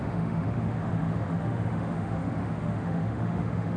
Folie-Méricourt, Paris, France - Underground Ventilation, Paris
Drone sound of the undergound ventilation at Place de la Republique, Paris.
Zoom h4n